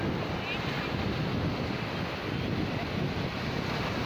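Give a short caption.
Sea waves breaking and washing up a sandy beach in a steady rush of surf, with wind buffeting the microphone.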